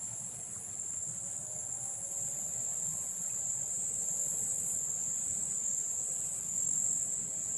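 Insects chirring in a steady, continuous high-pitched drone, with a low rumble underneath.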